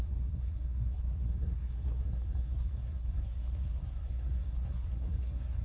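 A swapped-in 2017 GM Gen V V8 idling in a 2004 Jeep Wrangler LJ: a steady, even low rumble.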